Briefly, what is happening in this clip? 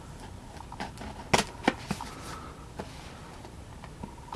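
Small cutter slitting and prying at the seals of a cardboard card box, with the box handled and shifted: scattered light clicks and scrapes.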